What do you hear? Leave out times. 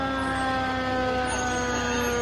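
Fire truck siren sounding one long tone that slowly falls in pitch as it winds down, over the low running of the truck's engine.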